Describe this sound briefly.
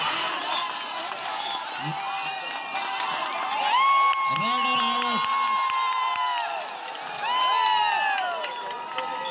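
Large crowd of kabaddi spectators cheering and shouting, with several long drawn-out shouts rising and falling over the din.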